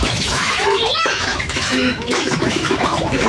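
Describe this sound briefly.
Water pouring from plastic bottles and splashing into a plastic basin as the bottles are rinsed.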